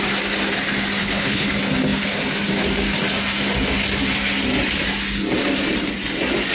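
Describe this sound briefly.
Bachmann Rheneas narrow-gauge model locomotive running on its track: a steady hum from its small electric motor, with a few light clicks scattered through.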